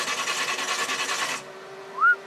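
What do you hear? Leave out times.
Modified Jeep Wrangler's engine running steadily.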